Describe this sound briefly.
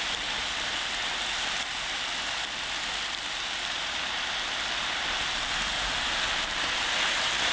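Food sizzling steadily in a hot pan.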